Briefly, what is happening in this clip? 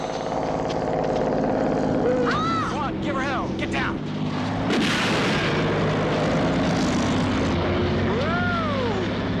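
Heavy diesel engine of a Kenworth K-100 car-hauler truck running hard as it drives past.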